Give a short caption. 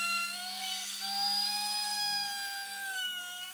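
Handheld trim router running at high speed while its bit cuts along the edge of a thick wooden block. Its whine falls and rises in pitch several times as the cut loads and frees the motor.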